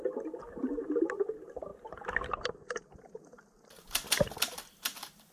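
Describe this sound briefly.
Underwater sound heard through an action camera's waterproof housing during a freedive. First bubbles and churning water as the diver goes under.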